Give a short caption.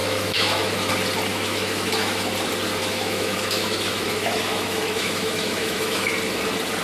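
Water spraying steadily from a row of nozzles down a stainless-steel trough urinal wall and splashing into the gutter drain. The flush is left running nonstop, with a steady low hum underneath.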